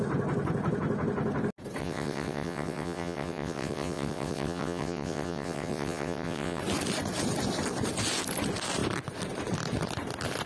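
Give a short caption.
A fishing boat's engine running steadily.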